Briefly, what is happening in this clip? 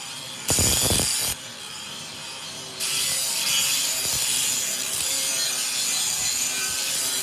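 Angle grinder with an abrasive disc grinding down the weld seams on a welded steel bumper, cleaning up the welds. It comes in several separate stretches that start and stop abruptly.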